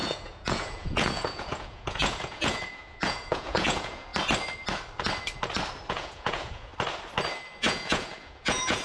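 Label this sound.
pistol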